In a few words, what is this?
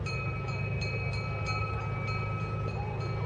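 road train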